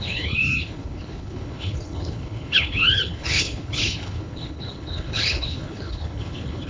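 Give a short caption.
Wild birds calling.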